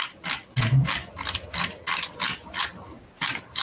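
About a dozen sharp, separate clicks, a few a second, from the computer's controls as pages of a document are skipped through.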